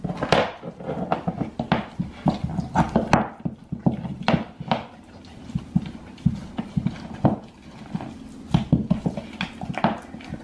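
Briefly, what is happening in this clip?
Great Dane chewing and gnawing a raw deer shank.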